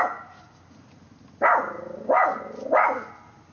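Small Pekingese–Chihuahua mix dog barking: one bark at the start, then after a pause of about a second and a half, three more barks in quick succession.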